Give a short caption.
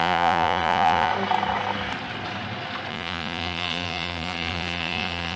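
Tabletop stone wet grinder running, its motor humming steadily while the rotating stone rollers grind soaked urad dal.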